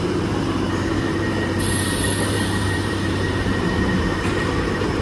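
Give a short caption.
London Underground 1973-stock Piccadilly line train standing at the platform, its equipment giving a steady hum.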